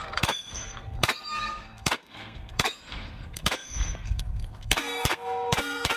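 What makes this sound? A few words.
carbine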